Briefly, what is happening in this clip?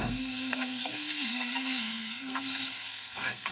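Shrimp and sausage gravy sizzling in a hot skillet while being stirred.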